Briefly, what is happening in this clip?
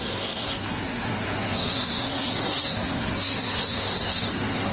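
Steady hum of running aquarium equipment over a bed of noise.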